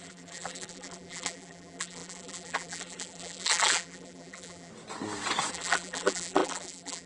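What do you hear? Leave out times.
Handling noises of paper scratch-off lottery tickets: light rustles and scrapes.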